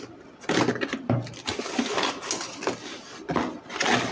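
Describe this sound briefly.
Paper wrapping and cellotape being cut and torn off a cardboard parcel: irregular rustling and ripping with scattered sharp clicks and knocks.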